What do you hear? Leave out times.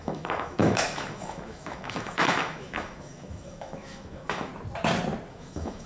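Irregular footsteps and small knocks on a stage floor as a person moves about and handles things.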